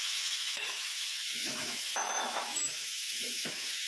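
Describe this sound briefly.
Chopped vegetables sizzling as they fry in hot oil in a stainless-steel kadai, while a metal spatula scrapes and stirs them against the pan.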